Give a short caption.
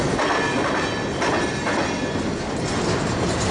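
Freight train of covered hopper cars rolling across a steel girder railroad bridge.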